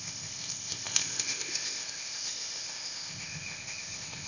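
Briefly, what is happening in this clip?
Onion paratha frying in ghee on a hot tawa, a steady sizzle with fine crackling. A steel spoon scrapes and taps lightly across the bread as the ghee is spread.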